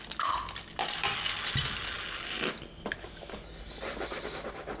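A drink being slurped through a drinking straw: a hissing, sucking noise lasting about a second and a half, with a short sharp sound just before it.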